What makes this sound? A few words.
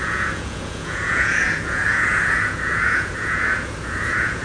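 crow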